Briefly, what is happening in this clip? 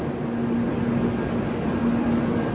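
Shinkansen train at the platform.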